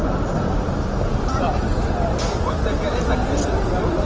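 Busy street ambience: a steady murmur of passers-by talking over the rumble of traffic.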